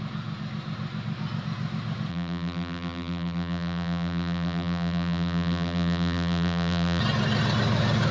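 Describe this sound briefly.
Diesel freight locomotive's engine running with a fast, even throb as it approaches hauling a goods train.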